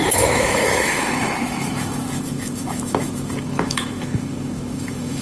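Small metal lock parts and picking tools handled by hand on a rubber mat: a sharp click, then about a second and a half of scraping and rustling, then a few light clicks.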